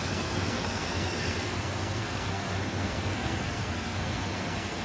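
Bandsaw running: a steady rushing noise with a low hum underneath, as a small wooden block is fed through the blade.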